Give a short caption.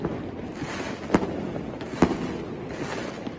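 Fireworks bursting overhead.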